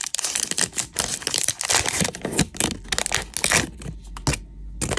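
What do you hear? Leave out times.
Foil wrapper of a Topps Chrome trading-card pack being torn open and crinkled: a long run of sharp, irregular crackles with short pauses.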